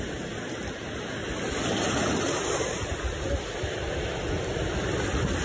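Ocean waves washing over the sand at the water's edge, with wind rumbling on the microphone, growing louder near the end.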